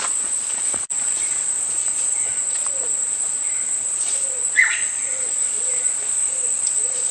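Steady, high insect drone of crickets, with a bird's low hooting call repeated about twice a second through the middle, and one sharper, brighter call about four and a half seconds in.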